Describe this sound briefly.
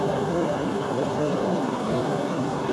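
Shorebreak waves breaking and washing foam up a sandy beach: a steady rush of surf.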